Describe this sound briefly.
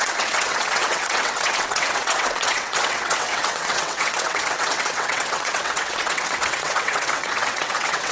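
Concert audience applauding.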